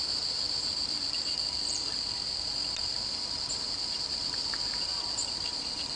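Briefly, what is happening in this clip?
Steady, unbroken high-pitched trilling of night insects.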